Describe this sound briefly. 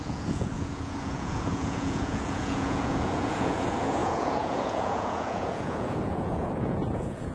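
Road traffic with wind on the microphone.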